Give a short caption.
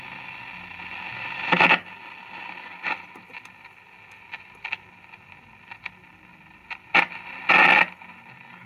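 1954 CBS five-tube radio's speaker putting out static with irregular crackles and pops as the tuning shaft is worked.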